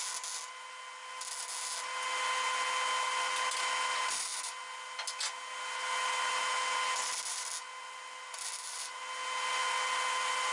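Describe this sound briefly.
Electric angle grinder running in repeated bursts with a steady whine, grinding on a sheet-steel patch panel, with short pauses between runs.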